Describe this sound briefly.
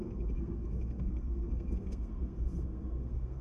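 Steady low road and engine rumble of a car cruising at highway speed, heard from inside the cabin, with occasional faint clicks.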